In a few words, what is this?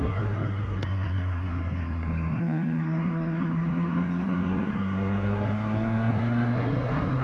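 motorcycle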